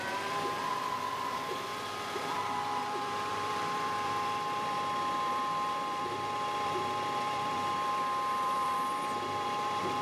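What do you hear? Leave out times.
CNC lathe running, with a steady high whine from the spindle drive over the noise of the cut.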